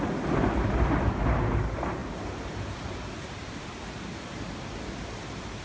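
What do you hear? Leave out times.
Steady rain falling during a thunderstorm.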